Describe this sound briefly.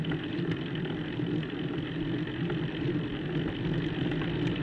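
Steady rolling road noise from a bicycle climbing slowly on a rough country lane, recorded from a camera mounted on the bike, with a few sharp clicks.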